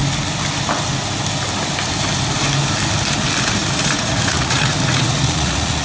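Hot oil sizzling in a pan with ginger-garlic paste and chili flakes frying in it: a steady hiss with scattered sharp crackles, over a low steady hum.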